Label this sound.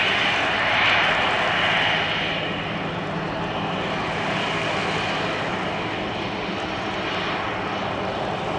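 jet engine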